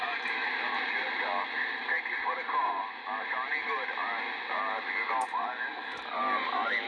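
A distant station's voice coming through the speaker of an RCI-2980WX radio: a long-distance 11-metre skip signal. The voice sounds thin and narrow and rides on a steady bed of static hiss.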